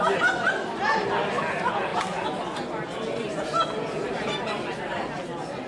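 Many people chatting at once in a large hall: an indistinct hubbub of overlapping conversations, with no single voice standing out.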